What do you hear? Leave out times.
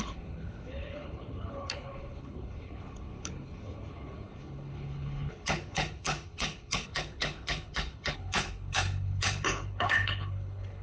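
A hammer striking a steel punch set in a Keen Kutter axe head's eye, driving out the old metal wedge and handle: two long runs of quick, ringing metal-on-metal blows.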